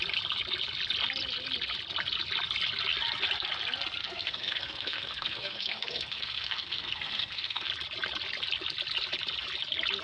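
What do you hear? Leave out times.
Water from a pond filter's return pipe pouring into the pond, a steady splashing rush of falling water.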